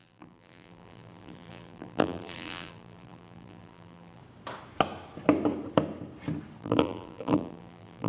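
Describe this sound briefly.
Irregular small clicks, taps and rubbing as a folding pocket knife is handled and its screws are turned out with a precision screwdriver, the plastic handle scales and metal parts knocking and scraping together.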